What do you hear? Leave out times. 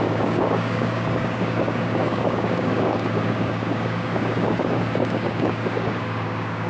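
Bugatti test car's W16 engine idling with a steady low hum, with wind buffeting the microphone.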